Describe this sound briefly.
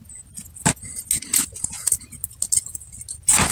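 Bicycle rear derailleur parts being handled and fitted together: small metal and plastic pieces, jockey wheels, bolts and washers, clicking, tapping and rattling against each other and the plastic parts tray in short, irregular bursts.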